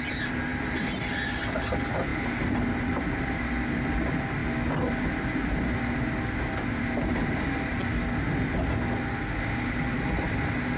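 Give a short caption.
Running sound inside a JR Kyushu 103 series 1500 subseries electric motor car (MoHa 102-1510) under way: a steady rumble of wheels on rail with scattered clicks.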